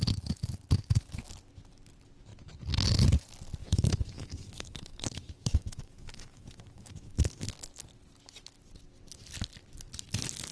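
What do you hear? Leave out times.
Crunchy dry bar soap being sliced with a knife and the cut pieces crushed and crumbled by hand: crisp cracks and snaps.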